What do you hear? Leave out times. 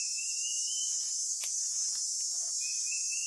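Steady, loud, high-pitched drone of forest insects.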